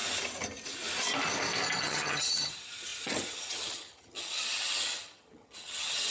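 Steel parts of a homemade charcoal grinder being handled: plasma-cut steel blades and a slotted steel comb plate scraping and knocking against each other in several stretches, with a sharp knock about three seconds in.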